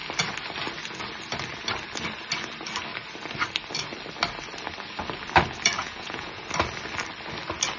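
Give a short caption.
Canned tuna and chopped bell peppers sizzling in a nonstick skillet while tongs stir and toss the mixture. Frequent, irregular clicks and scrapes of the tongs against the pan run over a steady frying hiss.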